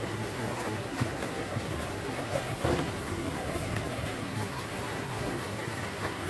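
Steak sizzling on a ridged tabletop grill pan, a steady hiss, with a light knock about two and a half seconds in.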